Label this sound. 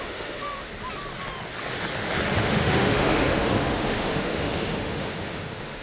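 ocean waves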